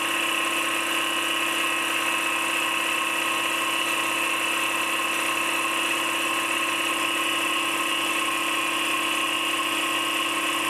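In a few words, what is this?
air compressor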